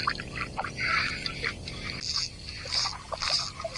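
Small splashes and drips of water for the first two seconds. Then comes a faint, even swishing about twice a second, the fly line being stripped in through the angler's hand and the rod guides.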